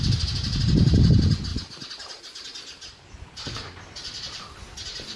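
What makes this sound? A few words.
birds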